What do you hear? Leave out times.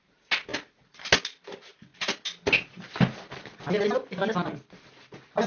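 An automatic upholstery staple gun driving staples through fabric into a chair seat board: a run of sharp clicks and snaps.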